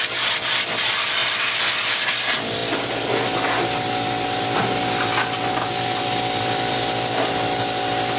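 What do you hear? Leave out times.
Compressed air hissing steadily from an air-hose blow nozzle as it blows dust out of a refrigerator's condenser coil.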